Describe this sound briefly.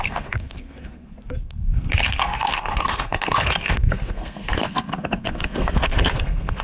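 Clear plastic fly box being opened and handled close to the microphone.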